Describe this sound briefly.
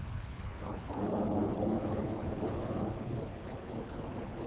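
Night insects, crickets, chirping in a fast, steady, high-pitched pulse over a low background rumble.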